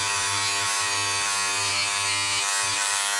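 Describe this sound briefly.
Air scribe buzzing steadily, its vibrating stylus chipping shale matrix away from a trilobite fossil.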